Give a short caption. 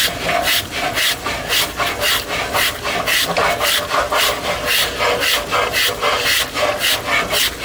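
Sewer inspection camera's push cable being fed along a 4-inch sewer line.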